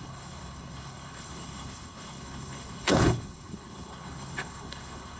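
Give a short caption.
Steady low hum of a Mercedes-Benz Sprinter 519 CDI's V6 diesel engine idling.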